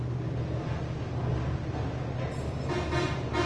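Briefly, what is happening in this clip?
A steady low hum, like a motor or engine running.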